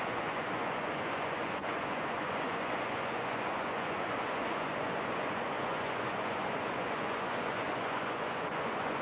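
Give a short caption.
River water rushing over rocks in rapids, a steady, even rush with no break.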